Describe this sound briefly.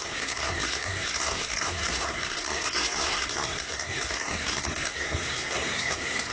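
Electric hand mixer running steadily, its beaters whisking batter and clattering rapidly against the sides of a bowl.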